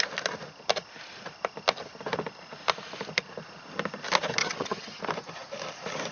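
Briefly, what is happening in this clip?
Knife blade cutting and scraping into the plastic wall of a coffee canister, a run of irregular scratches and clicks as a round hole is dug out by hand.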